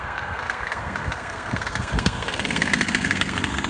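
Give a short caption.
Two-stroke petrol engine of a 1/5-scale King Motor RC car revving in repeated bursts, its pitch sweeping up and falling back.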